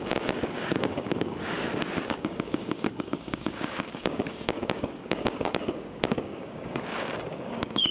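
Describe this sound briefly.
1-inch, 250-shot consumer fireworks battery firing in rapid succession, with dense cracks, pops and crackling bursts throughout.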